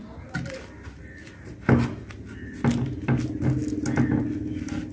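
Kitchen knife cutting a red onion on a wooden chopping board: a few separate sharp knocks of the blade on the board, the loudest about two seconds in, with quiet handling between.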